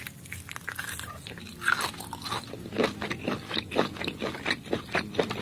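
Close-miked mouth sounds of biting and chewing steamed lizard meat: a run of wet, crunchy crackles and smacks, coming faster and louder after about two seconds.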